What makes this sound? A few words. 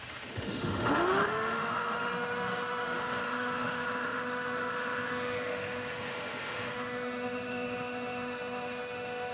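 car engine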